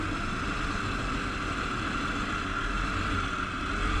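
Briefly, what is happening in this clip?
Single-cylinder Briggs & Stratton engine of a Baja SAE off-road car heard from on board, its pitch dropping several times as the car slows into turns and rising again as it accelerates out. A steady high-pitched whine runs alongside the engine.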